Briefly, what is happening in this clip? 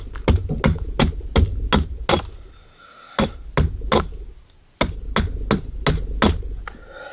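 Hatchet chopping at a thin wooden pole.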